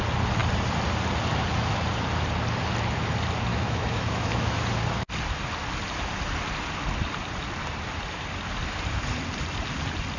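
Steady outdoor ambience of wind and choppy river water, an even hiss with a low rumble in the first half. The sound drops out for an instant about five and a half seconds in.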